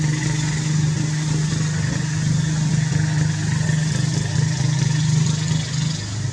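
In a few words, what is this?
engine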